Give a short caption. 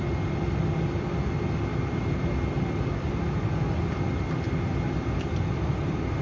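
Steady cabin noise of a Boeing 747-400 taxiing, heard from a seat over the wing: an even engine rumble with a thin steady whine.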